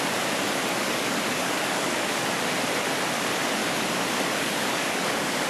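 Fast, shallow salmon creek rushing over rocks: a steady, loud wash of running water.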